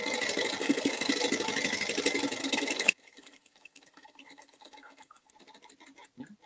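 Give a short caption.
Small gamma-type Stirling engine model running, a faint rattling tick from its pistons, linkage and flywheel as it slows down with its heat source taken away.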